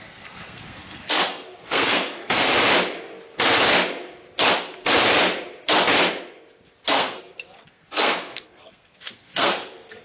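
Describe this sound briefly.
Beretta M9 9mm pistol fired one shot at a time on an indoor range, about fifteen shots.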